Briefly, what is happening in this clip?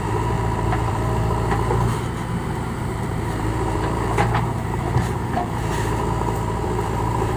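JCB 3DX backhoe loader's diesel engine running steadily as the backhoe works, its level rising and falling a little, with a few short knocks.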